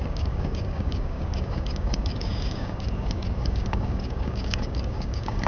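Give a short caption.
Hand-held Mityvac vacuum pump squeezed over and over, a run of small irregular clicks, drawing vacuum on a clutch master cylinder reservoir to pull air out of the hydraulic clutch line, over a steady low rumble.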